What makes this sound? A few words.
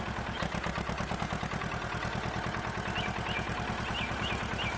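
tractor engine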